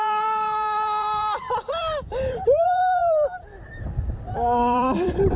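People screaming on a thrill ride: one long held scream for about a second and a half, then shorter rising-and-falling cries, and a lower-pitched yell near the end.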